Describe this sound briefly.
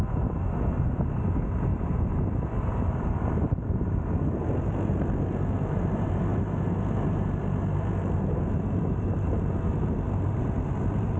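Motor scooter riding along a paved road: a steady low engine hum under constant wind rush on the microphone.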